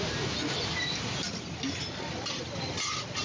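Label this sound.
vehicle horn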